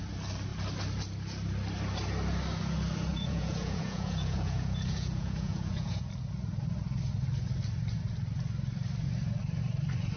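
A steady low engine rumble, like a vehicle running nearby, slowly growing louder, with faint scattered clicks over it.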